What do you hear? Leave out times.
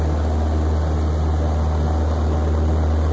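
Small single-engine propeller plane's piston engine and propeller running steadily at high power during the takeoff roll, heard from inside the cockpit as a loud, even drone with a strong low hum.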